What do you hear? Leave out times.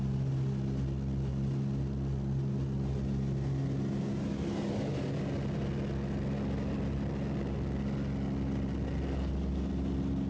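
Douglas DC-3's twin radial piston engines droning steadily at climb power after takeoff, heard inside the cockpit.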